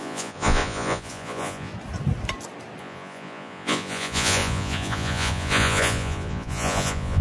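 Camping gear being unpacked from a backpack: rustling of bags and fabric, with a few sharp knocks as items are handled and set down on dry leaves, the loudest about half a second in.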